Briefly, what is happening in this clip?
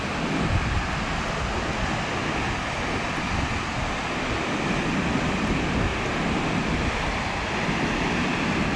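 Steady, continuous rush of a waterfall, an even wash of falling water.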